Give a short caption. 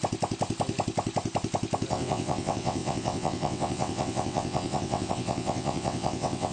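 Freshly top-overhauled single-cylinder four-stroke motorcycle engine, 110 cc class, running at a steady idle on its first start after the rebuild.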